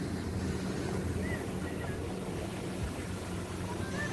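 Pond aerator churning the water, its motor running with a steady low hum.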